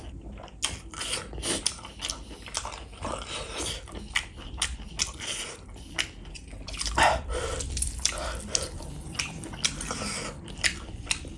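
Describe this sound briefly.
Wet chewing and lip smacking with many sharp clicks, as mouthfuls of gravy-soaked rice and bamboo shoot are eaten by hand.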